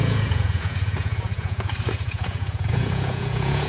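An engine idling nearby with a low, steady, pulsing hum that eases about a second in and picks up again near the end, with faint clicks and rustles.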